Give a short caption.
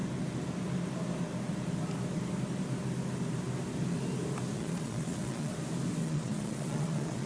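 A steady low machine hum with a faint steady whine above it, unchanging throughout.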